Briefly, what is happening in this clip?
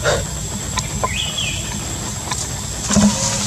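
Forest ambience: a steady high insect drone, short animal calls and chirps, and several sharp snaps scattered through the scene.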